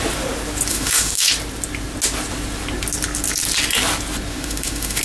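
Raw shrimp being peeled by hand: the thin shells crackle and squish as they are pulled off the body, in a handful of short, scattered crackles spread over several seconds.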